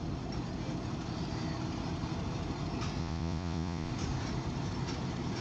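Pakistan Railways passenger coaches rolling past a platform as an express train pulls out of the station. It is a steady low rumble of steel wheels on rail, with scattered faint clicks.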